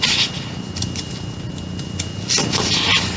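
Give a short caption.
A cardboard children's board book being handled as its page is turned.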